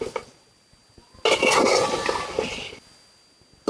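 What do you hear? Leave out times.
Metal spatula scraping and knocking against a cooking pot as chicken pieces are stirred into a fried spice paste. It comes in several short bouts with brief pauses between.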